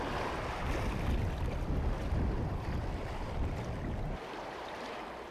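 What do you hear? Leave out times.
Sea waves washing and splashing against concrete tetrapods of a breakwater.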